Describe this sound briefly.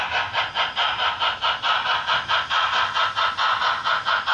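Märklin HO BR 74 model steam locomotive's sound decoder playing rapid, even steam chuffs with hiss while the engine runs, thin in tone as from a small built-in speaker.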